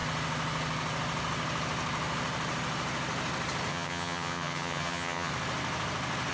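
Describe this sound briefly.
Engine of a small rubber-tracked crawler dumper running steadily while the machine drives and tips its cargo bed.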